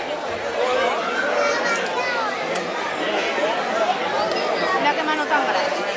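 Crowd chatter: many people talking at once, overlapping voices with no single speaker standing out.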